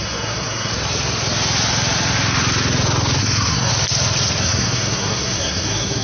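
A motor vehicle's engine running as it passes by: a steady low hum that grows louder to a peak about two and a half seconds in, then fades. A single sharp click comes about three and a half seconds in.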